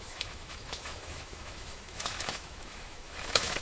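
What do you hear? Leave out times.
Zipper on a DD camping hammock's mosquito net being pulled, along with nylon fabric rustling and handling noises.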